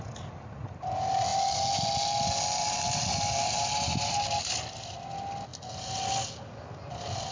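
RC drift car's motor whining in bursts of throttle, with a hiss over it: one long pull of about four seconds, then several shorter ones, the pitch staying fairly level within each.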